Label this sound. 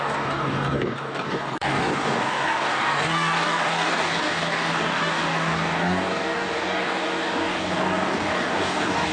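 combine harvester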